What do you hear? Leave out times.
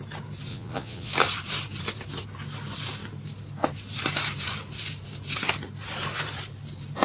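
Fingers crumbling and rubbing loose baking soda powder: irregular soft, crunchy scrunches with small crackles, over a faint steady low hum.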